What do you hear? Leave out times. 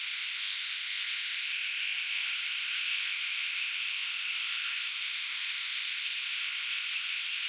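Angle grinder cutting metal.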